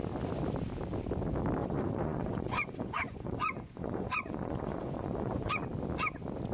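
Small dog giving six short, high barks at running water, three close together from about two and a half seconds in, one more, then two near the end, over a steady rush of water splashing over rocks.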